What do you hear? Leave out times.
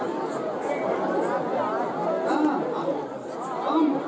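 Crowd chatter: many voices talking at once.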